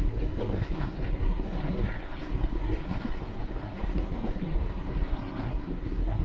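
Running noise heard inside a JR 201-series electric train car: a continuous low rumble of wheels on rail with a steady hum, broken by occasional clacks as the wheels cross rail joints.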